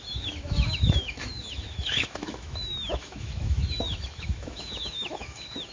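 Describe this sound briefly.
Free-range chickens clucking, with many short, high, downward-sliding chirps scattered throughout, and a few low thumps in between.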